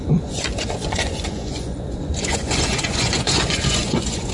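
Action-camera accessory kit being rummaged through by hand: packaging rustling and crinkling, small parts scraping and clicking, with a few light knocks toward the end.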